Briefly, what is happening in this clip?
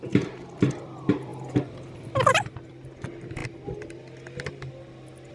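A vehicle passes on the road.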